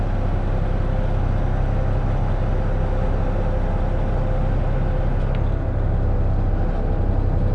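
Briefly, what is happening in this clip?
Steady mechanical drone of a truck engine running, driving the hydraulics of an Amco Veba truck-mounted knuckle-boom crane as the boom folds down into its stowed position.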